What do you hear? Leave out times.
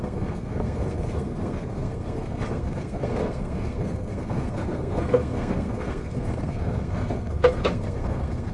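Car driving over a rough unpaved road, heard from inside the cabin.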